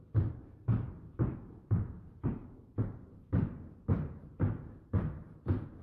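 Sneakers thudding on a rubber gym floor as feet jump out and in from a plank in mountain climbers, an even beat of about two landings a second with a short ring after each.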